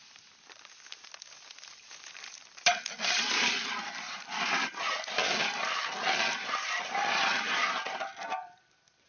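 A metal spatula scraping and stirring dry flour around the bottom of a large metal wok: a clank about three seconds in, then dense scraping, which pauses briefly near the end and starts again. Before it, a softer hiss of flour being poured from a plastic bag into the wok.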